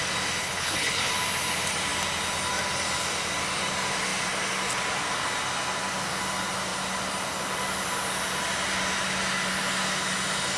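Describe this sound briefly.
Airbus A320-family airliner jet engines running steadily on the ground.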